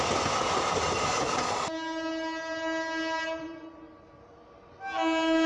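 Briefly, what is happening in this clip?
Passenger train coaches rolling past close by, a steady loud rumble and rattle of wheels on rail.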